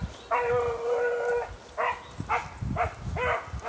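Hound baying while running game: two long, drawn-out bawls, then a run of short chop barks at about three a second.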